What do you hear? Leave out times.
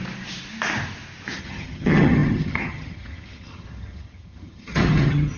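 Metal doors of a Zremb passenger lift banging and slamming several times as they are opened and shut.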